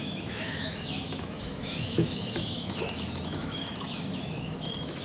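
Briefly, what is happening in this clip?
Fingers mixing rice with curry on a steel plate and chewing, with occasional sharp clicks. Small birds chirp throughout in the background.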